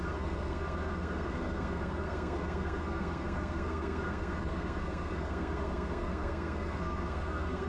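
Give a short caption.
Double-decker bus standing at a red light, heard from inside its upper deck: a steady low rumble and hum from the bus's own machinery, with a faint steady high whine.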